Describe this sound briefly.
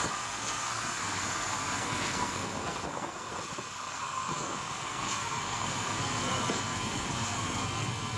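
Class 142 Pacer diesel multiple unit train pulling away under power.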